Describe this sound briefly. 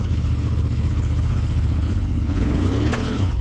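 Side-by-side UTV engine running steadily and revving up a few times while crawling over rough ground, with occasional clatter and knocks.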